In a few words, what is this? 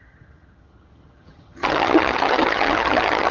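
water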